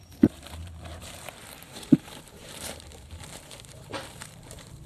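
Plastic wrapping crinkling as it is cut open and pulled apart by hand, with two sharp knocks, one about half a second in and one about two seconds in.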